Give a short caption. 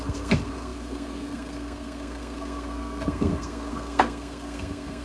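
Steady machine hum of a nebulizer running, making medicated mist for a cat's inhalation therapy, with a few light clicks and ticks.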